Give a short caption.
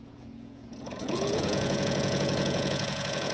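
Electric sewing machine stitching a fabric casing in two runs.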